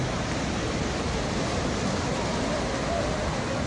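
Sea surf breaking and washing up a sandy beach: a steady, even rush of waves.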